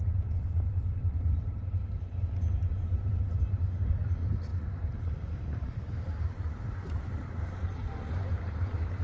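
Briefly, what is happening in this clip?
Wind buffeting the phone's microphone.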